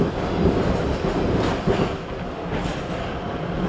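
Ride noise inside a 1983 Budd-built MTA Maryland Metro subway car running at speed: a steady rumble of steel wheels on rail, with a few sharper clacks around the middle.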